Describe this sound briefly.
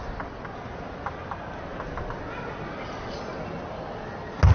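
Table tennis: faint ticks over a quiet hall hiss.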